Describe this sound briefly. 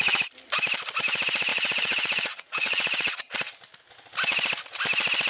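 Airsoft electric guns firing full-auto: the rapid clatter of the gearbox cycling, with a motor whine under each burst. About a dozen bursts of varying length.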